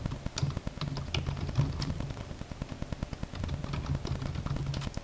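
Typing on a computer keyboard: a quick, irregular run of key clicks as a command is typed.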